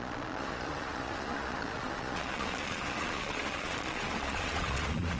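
Shallow mountain creek running over rocks: a steady rush of water that grows louder and brighter about halfway through. Wind buffets the microphone in low gusts near the end.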